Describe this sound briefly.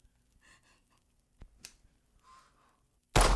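Shaky breathing and gasps.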